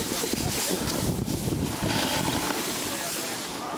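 Wind rushing over the microphone of a camera moving downhill on a snowboard run, a steady noisy rumble with the hiss of the board sliding over packed snow.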